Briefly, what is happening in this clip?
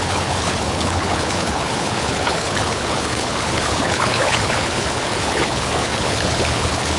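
Light rain falling: a steady hiss with a few faint scattered drop ticks.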